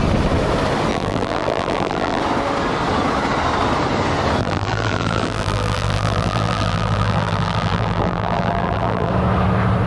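Amtrak Pacific Surfliner passenger train passing close by: steady rumble and clatter of the bilevel cars' wheels on the rails. About halfway through, the F59PHI diesel-electric locomotive pushing at the rear goes by with a steady engine drone.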